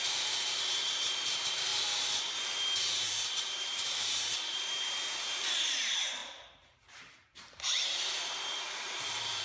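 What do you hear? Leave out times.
Angle grinder with a carving disc shaping oak wood, its motor whining steadily and dipping in pitch as the disc bites, with the grinding noise coming in repeated strokes.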